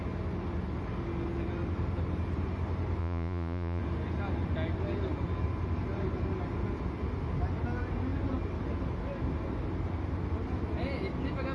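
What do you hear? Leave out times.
Steady low drone of a ship's engines and machinery, with faint voices talking now and then.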